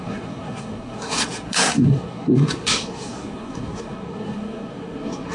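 Soft scratchy rustles and light taps of a barbed felting needle and fingers working wool fibres on a foam felting pad: a cluster of short scratches about one to two and a half seconds in, and two more near the end.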